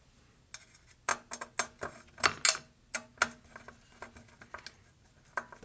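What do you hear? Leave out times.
Aluminium robot-chassis parts clinking and clicking as small screws, connector plates and a hex key are handled, in scattered bursts.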